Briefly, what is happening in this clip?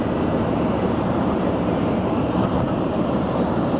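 Steady road and engine noise heard from inside a moving road vehicle, an even rumble of tyres and wind.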